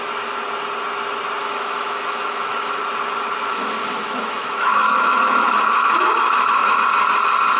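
A faint steady hum, then a louder steady motor whir, like an electric fan or other small appliance, that comes on suddenly about four and a half seconds in and keeps running.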